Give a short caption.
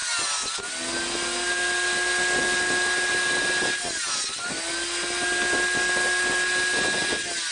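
Table saw starting up and ripping thin strips off a wooden board.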